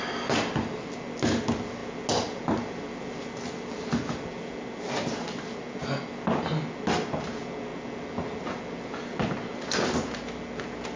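A series of irregular knocks and clunks, about a dozen sharp hits spaced unevenly.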